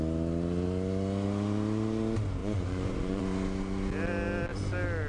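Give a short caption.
Yamaha MT-09's inline three-cylinder engine accelerating.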